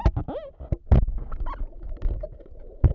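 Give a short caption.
Pool water sloshing, splashing and gurgling close around a waterproof action camera as it is dunked and moved through the water, with sharp knocks of water and hands against the housing.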